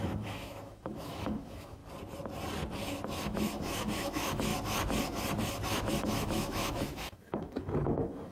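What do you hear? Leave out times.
Stainless steel scouring pad rubbed against a rusty gun barrel to scrub the rust off, faint scratchy strokes.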